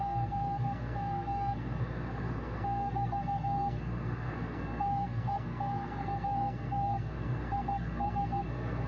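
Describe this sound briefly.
Morse code (CW) from W1AW on 3581.5 kHz, heard from a shortwave receiver.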